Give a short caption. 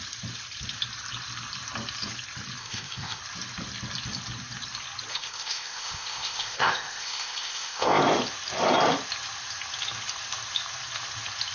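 Onion, garlic and peppers frying in oil in a nonstick wok, a steady sizzle.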